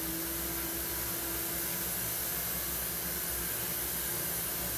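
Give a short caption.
Steady background hum and hiss of room noise.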